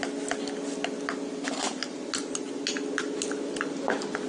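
Plastic spoon stirring beaten egg with sliced petai beans and chili in a ceramic mug, clicking and scraping against the mug's sides in irregular light clicks, a few a second, with the sharpest click near the end.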